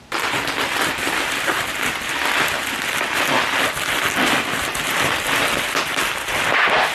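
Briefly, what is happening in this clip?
Bubble wrap crinkled and squeezed in the hands, a dense crackling run of plastic rustle and sharp popping bubbles.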